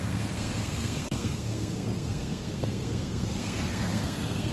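Small waterfall pouring over rocks into a pool: a steady rush of water.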